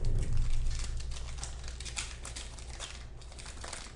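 Clear plastic wrapper of a trading-card pack crinkling and tearing as it is opened by hand: a rapid run of crackles that thins out near the end, over a low steady hum.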